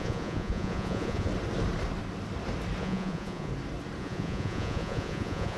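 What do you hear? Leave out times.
Extreme wind blowing in strong gusts and buffeting the microphone with a heavy rumble, with scattered ticks of windblown debris.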